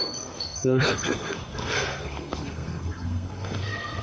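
A man's brief words, then quiet outdoor background with faint bird chirps and one soft click.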